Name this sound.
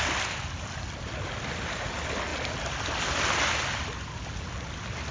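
waves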